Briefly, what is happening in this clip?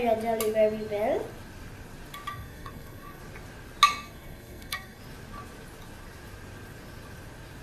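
Metal spoon clinking against a glass bowl while stirring jelly into hot water.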